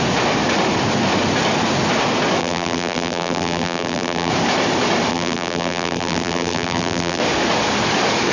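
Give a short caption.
Express passenger train running through a station at speed close by: a loud, steady rush and rattle of wheels over the track.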